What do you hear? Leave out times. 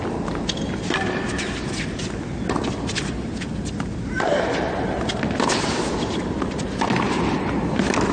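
A long tennis rally on a hard court.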